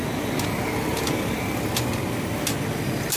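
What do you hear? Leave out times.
Steady street traffic noise from passing cars and motorbikes, with irregular sharp clicks scattered throughout.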